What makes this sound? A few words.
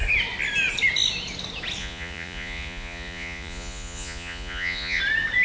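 bird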